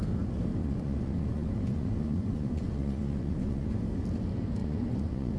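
Steady, loud low rumble inside the cabin of an Airbus A330-300 airliner rolling along the ground after landing.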